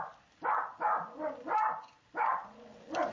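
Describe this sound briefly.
Pet poodle barking over and over in short, loud yaps, irregularly spaced, some coming in quick runs of two or three.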